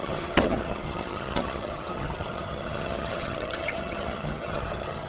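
Commercial popcorn kettle machine running with a steady hum, with two sharp knocks about a second apart within the first two seconds.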